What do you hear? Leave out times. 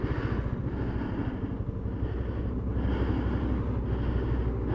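Yamaha Fazer motorcycle engine running low and steady, heard from a helmet camera.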